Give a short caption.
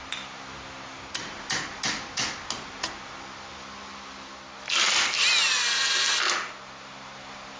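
Hand tools working at a truck's front wheel hub while the dust cap comes off the spindle.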